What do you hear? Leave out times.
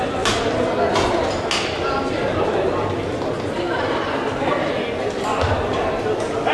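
Badminton rackets hitting a shuttlecock during a rally.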